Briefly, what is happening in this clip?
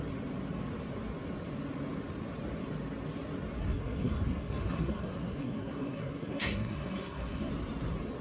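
Inside an R160-type New York City subway car as it runs on the rails: a steady low rumble of wheels and motors while the train pulls into a station.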